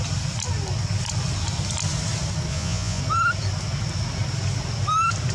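Two short animal calls, each a brief note gliding upward in pitch, a little under two seconds apart, over steady low background noise. A few faint clicks come in the first two seconds.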